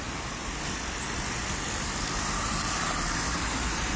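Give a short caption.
Road traffic around a city roundabout: cars and taxis driving past with engine and tyre noise, swelling and fading as each vehicle goes by.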